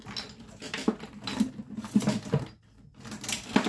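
Irregular light clicks and clatter of a plastic phone charger and its cord being handled on a hard table, with a few sharper knocks after about two seconds and again near the end.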